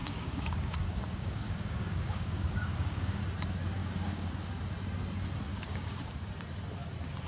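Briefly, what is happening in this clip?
Outdoor ambience: a steady high-pitched insect drone over a low rumble, with scattered faint clicks.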